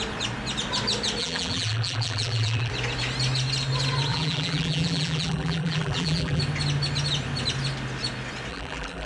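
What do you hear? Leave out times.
A flock of great-tailed grackles chattering: rapid high chirps, clicks and whistles.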